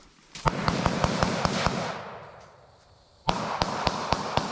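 Rapid suppressed rifle fire in two strings of quick shots, about seven a second, each string lasting roughly a second and a half. A pause of about a second and a half separates the strings, and each shot leaves a short echo trailing off in the woods.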